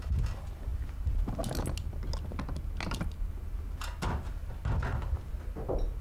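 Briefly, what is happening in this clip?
Scattered light clicks and taps of small objects being handled at a table, at irregular spacing, with a few faint high ringing tones.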